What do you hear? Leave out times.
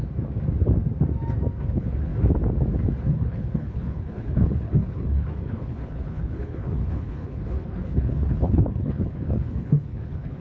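Small open-air park train rolling along its track.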